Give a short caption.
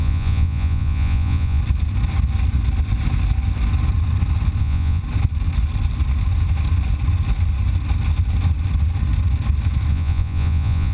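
Cruiser motorcycle engine running at a steady riding speed, heard from on the bike with heavy wind noise on the microphone as a constant low rumble.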